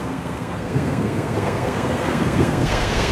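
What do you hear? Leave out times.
Small outboard motor on an aluminium skiff running steadily, a low hum mixed with surf and wind on the microphone.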